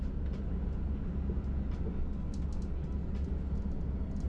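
City bus running, heard from inside the cabin: a steady low engine-and-road rumble with scattered clicks and rattles from the bodywork as the bus creeps along in heavy traffic.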